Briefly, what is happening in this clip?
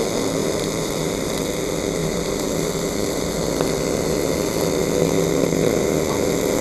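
STT (surface tension transfer) short-circuit wire-welding arc running steadily through a downhill root pass on pipe, DC+ at about 106–129 A: a continuous hissing buzz with a few faint crackles.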